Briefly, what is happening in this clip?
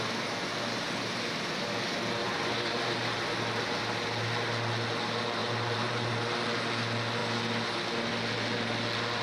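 Turbine helicopters running on the ground: a steady drone of engines and rotors, with a strong low hum under a broad hiss.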